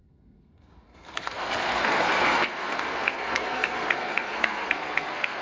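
Concert-hall audience applause breaking out after a short silence: it swells in about a second in, is loudest for a second or so, then settles into steady clapping with an even beat of sharp claps about four a second standing out.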